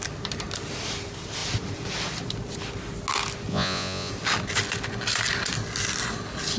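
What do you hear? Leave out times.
Scattered small clicks and light rustles as spilled seed beads are picked up off a work mat by hand and dropped into a clear acetate box.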